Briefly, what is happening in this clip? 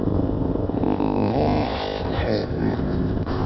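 RPS Hawk DLX 250's air-cooled single-cylinder four-stroke engine running under way, heard from the rider's position. The engine note holds steady.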